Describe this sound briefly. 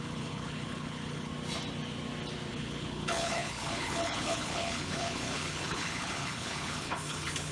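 Sawmill saws cutting teak wood.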